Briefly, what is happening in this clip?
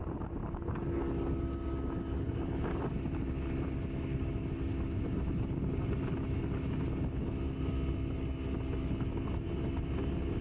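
40-horsepower outboard motor running steadily as it drives a small open boat at speed, with wind buffeting the microphone.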